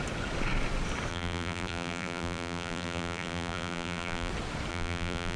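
Small wind-driven waves lapping against a rocky lakeshore, with wind rumbling on the microphone; a few faint ticks and splashes, and a brief louder swell about a second in.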